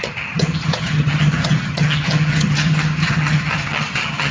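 Audience applause: many irregular claps that start suddenly and die away near the end.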